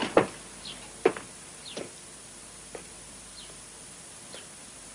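Boot footsteps on stone walking away, about one step a second, each fainter until they fade out. Faint bird chirps now and then.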